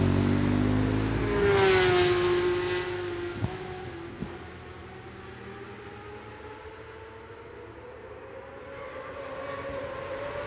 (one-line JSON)
{"title": "Brands Hatch GP Circuit, West Kingsdown, Longfield, UK - british superbikes 2004 ... supersports ...", "date": "2004-06-19 10:21:00", "description": "british superbikes 2004 ... supersport 600s qualifying one ... one point stereo mic to minidisk ...", "latitude": "51.35", "longitude": "0.26", "altitude": "151", "timezone": "Europe/London"}